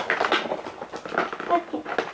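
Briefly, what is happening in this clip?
Clear plastic toy packaging crackling and rustling as it is handled and pulled apart: a string of sharp, irregular crackles.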